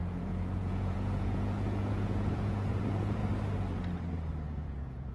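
Lakewood P-23 20-inch box fan running, a steady rush of air over a low motor hum. The sound fades over the last couple of seconds.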